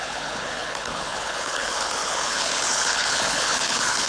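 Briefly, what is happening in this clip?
N-gauge model trains, a Tokyu 5000 series and a 2020 series, running on TOMIX superelevated track: a steady whirring rush of small motors and wheels on the rails, peppered with light rapid clicks.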